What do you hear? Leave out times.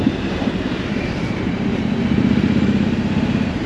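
Triumph Scrambler 900's parallel-twin engine running as the motorcycle is ridden.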